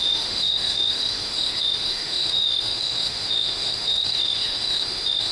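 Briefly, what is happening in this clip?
Crickets chirping: a steady high trill with a regular rhythm of pulsing chirps layered over it, unbroken throughout.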